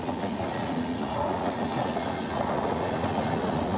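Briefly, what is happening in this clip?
Express train of AC double-decker coaches passing close by behind an electric locomotive: wheels rumbling and clattering on the rails.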